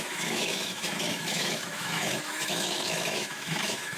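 Electric hand mixer running, its beaters churning and scraping through butter and sugar in a bowl while creaming them together, with a rasping noise that swells and fades unevenly. Like trying to drill wood.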